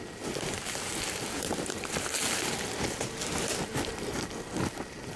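A hand rummaging through dry leaf litter, twigs and small stones on the ground: rustling and crackling with many scattered sharp clicks.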